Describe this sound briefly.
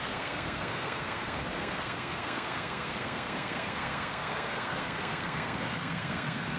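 Summer rainstorm: heavy rain pouring down with strong wind gusting through the trees, a loud, steady rush.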